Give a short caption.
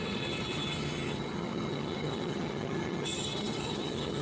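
Table saw with a dado stack running with a steady hum, cutting a tenon in a pine test piece in two passes.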